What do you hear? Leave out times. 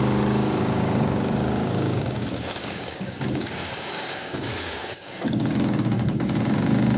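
Electric demolition hammer running steadily, its chisel point pounding into reinforced concrete, with several brief letups.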